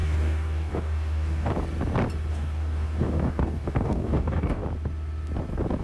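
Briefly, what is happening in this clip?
Motorboat engine running steadily with a low hum.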